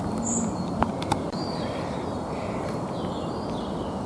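Outdoor woodland ambience: faint birdsong chirping over a steady low background hum, with two light clicks about a second in.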